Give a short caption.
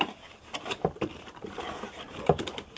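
Cardboard packaging being handled and opened.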